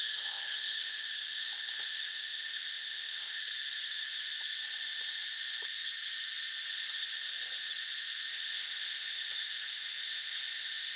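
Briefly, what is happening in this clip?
Steady insect chorus in forest, several high buzzing tones held without a break. Faint chewing and small utensil clicks now and then underneath.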